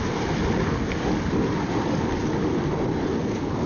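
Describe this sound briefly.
U-5 Graham Trucking unlimited hydroplane's turbine engine running at speed on the water.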